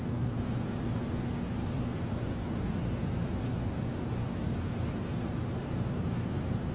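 Steady low hum with a faint hiss: the room tone of an indoor hallway while nobody speaks.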